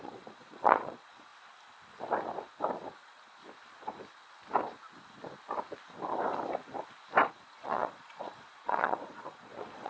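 Wind buffeting the microphone in irregular gusts, each a brief rush of noise with quiet between. About a second before the end it turns into a longer, louder gust.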